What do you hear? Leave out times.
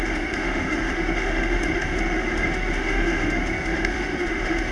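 Steady road noise of a bicycle rolling along a paved road: tyre hum with a low rumble of wind on the bike-mounted camera.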